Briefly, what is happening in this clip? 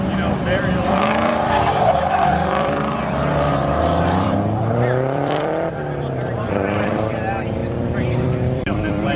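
A Ford Mustang drifting: its engine revs rise and fall again and again as the throttle is worked, over the squeal of tyres sliding on the asphalt.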